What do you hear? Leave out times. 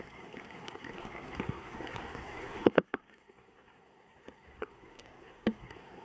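Heavy rain falling in a thunderstorm downpour, with irregular sharp taps of single drops striking close to the microphone.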